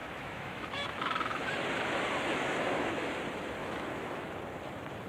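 Sea surf: a wave swells and washes in, peaking about two and a half seconds in and then easing off. A brief bird call sounds about half a second in.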